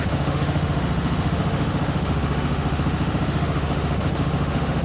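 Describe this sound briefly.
Outrigger fishing boat's engine running steadily under way while trolling.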